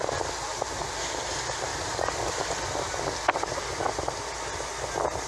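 Water rushing and splashing along the hull of a moving boat over the steady rumble of its engine, with wind buffeting the microphone.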